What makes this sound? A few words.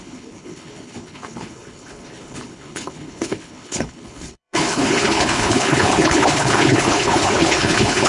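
water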